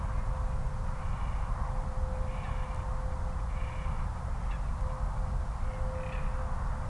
Moorlinse, Berlin Buch - near the pond, ambience
22:52 Moorlinse, Berlin Buch